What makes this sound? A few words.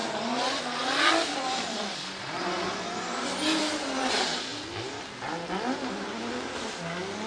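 car engine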